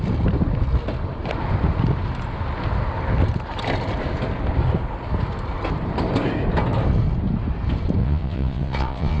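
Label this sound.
freight train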